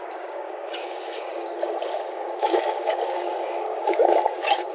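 Water splashing and gurgling as a hooked redfish is reeled up to the kayak, growing louder, with sharper splashes about halfway through and again near the end.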